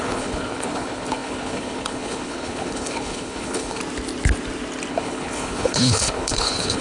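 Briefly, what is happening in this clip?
Jindo dogs eating boiled pork from the hand, with wet chewing and smacking clicks.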